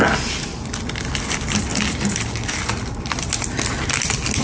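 Knife cutting through the crisp, flaky crust of a baked puff-pastry slab: a sharp crunch just after the start, then a run of faint crackles as the blade works through.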